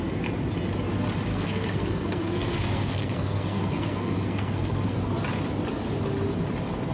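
Shopping trolley rolling over a tiled supermarket floor: a steady low rumble from the wheels and rattling basket, with light clicks scattered through it.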